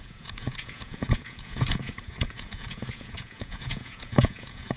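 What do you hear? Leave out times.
Classic cross-country skiing: skis swishing and sliding in groomed tracks, with repeated pole plants crunching into the snow in an uneven rhythm.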